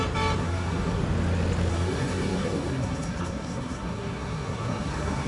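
Road traffic: vehicle engines running, with a short horn toot lasting under a second at the start.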